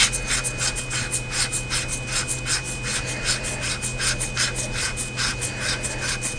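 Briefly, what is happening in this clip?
Imalent DX80 flashlight head being screwed back onto its battery body by hand.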